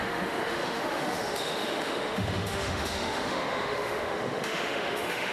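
Table tennis rally: the celluloid ball is struck by the bats and bounces on the table in sharp pings and clicks, over a steady noisy hall background.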